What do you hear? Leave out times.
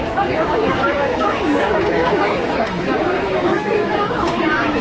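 Steady chatter of many people talking at once, a crowd's babble with no single voice standing out.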